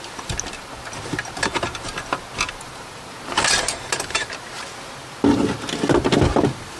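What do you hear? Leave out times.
Items being rummaged through and lifted out of a wooden storage box: scattered knocks, clinks and rustles.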